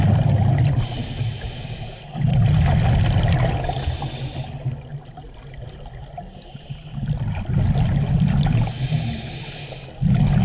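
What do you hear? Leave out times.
Scuba diver breathing through a regulator underwater.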